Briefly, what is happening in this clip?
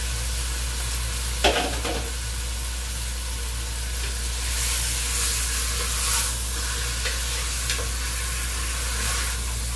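Garlic and onion sautéing in oil in a stainless steel pot on a gas burner, sizzling steadily while a wooden spatula stirs them, over a steady low hum.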